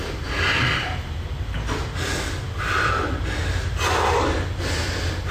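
A man breathing hard from the exertion of holding a plank: a noisy breath roughly every second.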